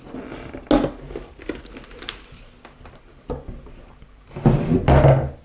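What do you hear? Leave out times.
Handling noise as the box files of a model railway layout are moved and set back in place: irregular knocks, rubbing and scraping.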